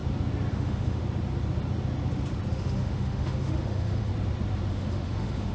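KiHa 40 diesel railcar heard from inside the carriage, its engine running with a steady low drone as the train rolls slowly. Two short hissing noises come in the first half-second, and the drone drops slightly about three and a half seconds in.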